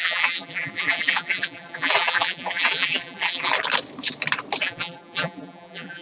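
Magic: The Gathering trading cards handled and flicked through by hand: a quick, irregular run of paper rustles and snaps that stops shortly before the end.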